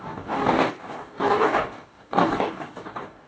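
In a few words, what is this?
inflatable toy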